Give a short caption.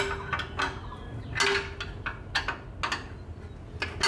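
Spanner clinking on the nuts and steel cutter bar of a rice-and-wheat reaper while the blade clamp bolts are tightened.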